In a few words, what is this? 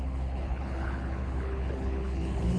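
car engine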